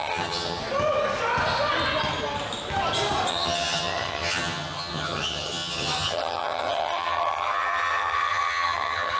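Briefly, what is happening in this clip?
Basketball game in a gym: a ball bouncing on the court with repeated short thuds, amid indistinct shouts and chatter from players and onlookers, echoing in a large hall.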